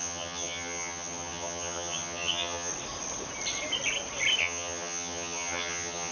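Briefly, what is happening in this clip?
West African tropical forest soundscape: a steady high-pitched insect trill runs underneath birds calling.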